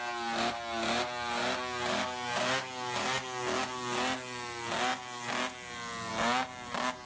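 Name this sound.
motorcycle engine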